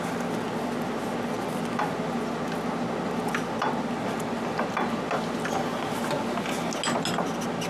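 Scattered light metallic clinks and knocks, about eight in all, as a motorcycle's old front shock absorber is worked up and out against the surrounding metal fork and frame parts, over a steady low hum.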